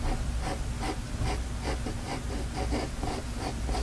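Pencil scratching on paper in quick, repeated short strokes, several a second.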